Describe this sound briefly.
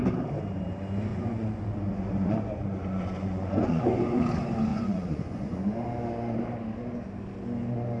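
Jet ski engines running hard as two or three personal watercraft ride past, their pitch repeatedly rising and falling as they pass and change throttle. Several engines overlap at once.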